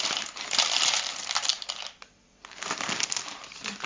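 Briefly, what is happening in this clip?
Dry fusilli pasta poured from a plastic bag into a plastic container, the pieces rattling in with the bag crinkling. Two pours with a short pause between them.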